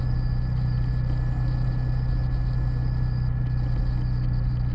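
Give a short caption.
Motorcycle engine running steadily at road cruising speed, a constant low drone with road noise.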